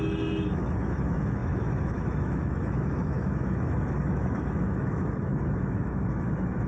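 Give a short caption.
Steady road and engine noise heard from inside a moving vehicle.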